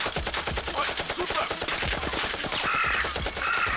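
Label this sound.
gunfire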